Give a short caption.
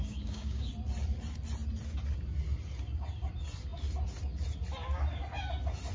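Chickens clucking.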